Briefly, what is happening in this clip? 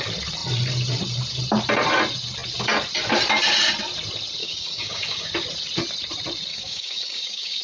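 Beaten eggs sizzling in a hot frying pan as an omelette cooks: a steady hiss.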